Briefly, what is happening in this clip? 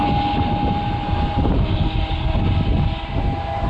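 A train passing close by.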